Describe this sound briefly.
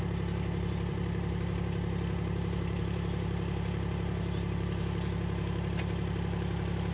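HAIHONG CTX8010 mini excavator's engine idling steadily.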